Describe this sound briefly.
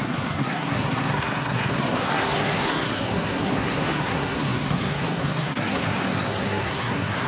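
Steady road traffic: vehicle engines running under a continuous rush of noise.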